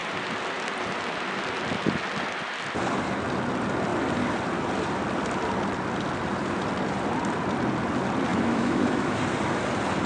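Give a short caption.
Dockside ambience: steady wind on the microphone and water noise.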